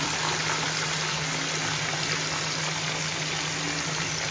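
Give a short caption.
Whole fish deep-frying in a pan of hot oil: a steady crackling sizzle of bubbling oil, with a low steady hum underneath.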